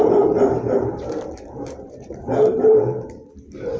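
Dog vocalizing in two long rough bouts and a short third one while it mouths a fleece blanket.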